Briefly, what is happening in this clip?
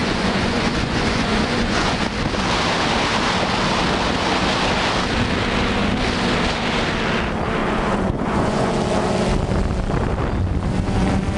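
Motors and propellers of a DJI Phantom 2 quadcopter, heard through the GoPro mounted on it: a steady hum mixed with wind noise on the microphone.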